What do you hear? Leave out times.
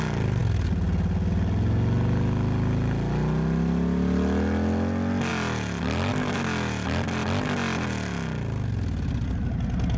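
2017 Harley-Davidson Street Glide's Milwaukee-Eight V-twin breathing through SVT Boneshaker slip-on megaphone mufflers on stock headers.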